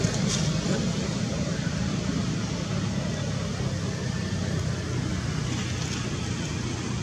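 Steady low background rumble with no distinct event, with a couple of faint ticks early on.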